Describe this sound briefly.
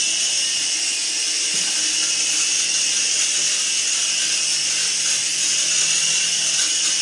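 Small iRemoco remote-control toy helicopter's electric motors and rotor blades running in flight.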